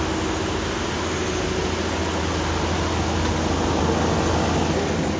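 Steady machine noise: an even rush with a low hum underneath, without distinct knocks or changes.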